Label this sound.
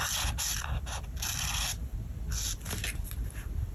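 marker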